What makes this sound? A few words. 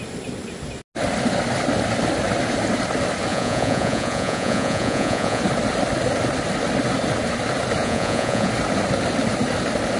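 engine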